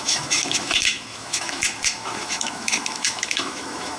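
Irregular sharp clicks and small plastic ticks from a vehicle wiring harness and its corrugated plastic loom being handled and poked while hunting an intermittent connection, which is suspected to be a cold solder joint. Two close pairs of clicks come a little over half a second in and about one and a half seconds in, with a single click near the end.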